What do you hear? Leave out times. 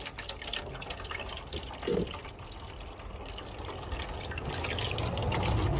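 Blended starfruit juice pouring through a mesh strainer into a stainless steel bowl, a steady trickling splash.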